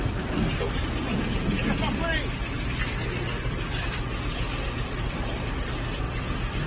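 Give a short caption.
A jet of water from a spray wand blasting the inside of a car's cabin: a steady, unbroken hiss.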